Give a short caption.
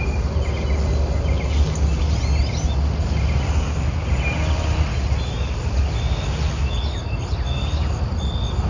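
Outdoor ambience of small birds chirping over a steady low rumble.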